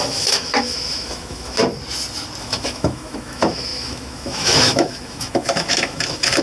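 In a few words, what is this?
drill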